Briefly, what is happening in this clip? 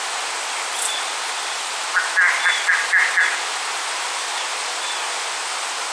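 Steady rain falling, an even hiss throughout.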